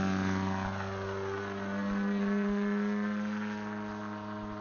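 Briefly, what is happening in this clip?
DA 120 twin-cylinder two-stroke gas engine with tuned pipes on a 140-inch RC Bushmaster plane.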